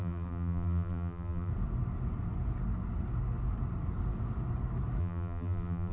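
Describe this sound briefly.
Steady road noise of a car driving on a rough asphalt back road, heard inside the cabin: a constant low rumble of engine and tyres.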